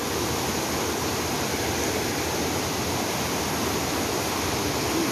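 Rain-swollen, fast-flowing muddy river rushing over rocks: a steady, loud roar of turbulent water from a flood that has overflowed its banks.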